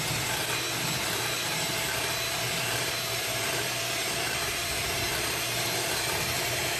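Dash electric hand mixer running steadily, its beaters whipping two egg whites to stiff peaks in a glass bowl.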